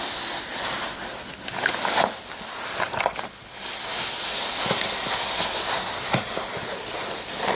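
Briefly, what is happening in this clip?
Fingernails scratching and tapping on fabric-covered objects, a soft floral pouch and a framed clutch purse: a steady scratchy rustle broken by many small sharp taps and scrapes.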